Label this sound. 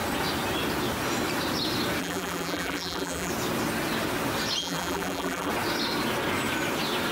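bird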